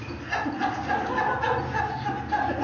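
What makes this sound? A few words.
laughter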